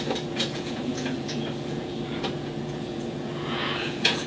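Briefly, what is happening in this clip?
A steady low machine hum with scattered light clicks and taps.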